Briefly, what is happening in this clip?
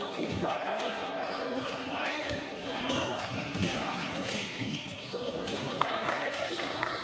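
A handball match in a sports hall: the ball bounces on the hall floor while players' and spectators' voices call out over it.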